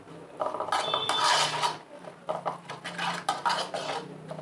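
Metal spoon stirring a sauce in a bowl, with irregular clinks and scrapes against the bowl's sides.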